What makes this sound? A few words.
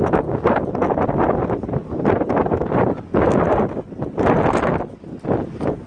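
wind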